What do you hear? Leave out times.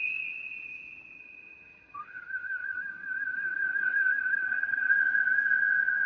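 A man whistling to call his horse: one long, warbling high note.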